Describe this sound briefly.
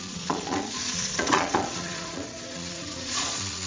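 Cubed potatoes sizzling in oil in a non-stick pan while a wooden spatula stirs them.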